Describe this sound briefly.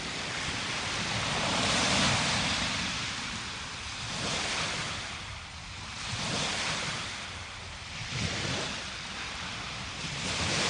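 Small waves breaking and washing up onto a sandy beach.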